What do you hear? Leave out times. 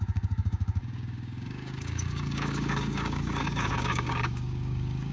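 ATV engine idling with a steady rapid putter.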